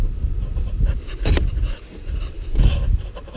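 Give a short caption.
Wind buffeting the microphone as a low, uneven rumble, with scattered short scrapes and clicks from the camera and controller being handled.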